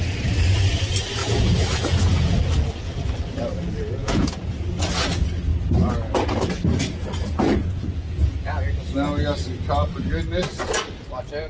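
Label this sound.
drill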